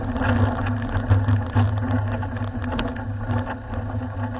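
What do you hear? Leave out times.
Four-wheel-drive vehicle's engine running steadily at low speed, with frequent knocks and rattles as it drives over a rough, rocky gravel track.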